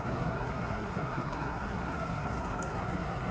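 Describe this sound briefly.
Wood-Mizer LT35 hydraulic portable bandsaw mill running steadily, its engine droning under a steady high whine from the band, as the sawhead cuts the crooked hump off a cherry log.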